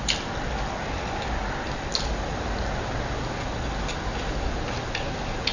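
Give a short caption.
Close-miked eating of pizza: chewing with scattered wet mouth clicks and smacks, a few of them sharper and louder, over a faint steady background hum.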